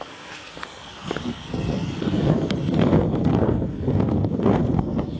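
Wind buffeting the camera's built-in microphone. A loud, irregular, low rumble sets in about a second in and runs on, with a few faint clicks.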